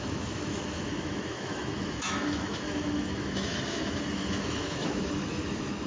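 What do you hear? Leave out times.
Kobelco SK200 hydraulic excavator running steadily under load: its diesel engine and hydraulics work as it lifts and swings a steel frame.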